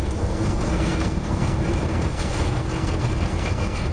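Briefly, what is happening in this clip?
Scania OmniCity double-decker bus heard from inside while driving: a steady low engine drone with road noise, the engine note shifting a few times.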